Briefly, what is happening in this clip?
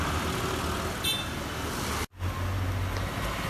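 Steady street traffic noise from road vehicles.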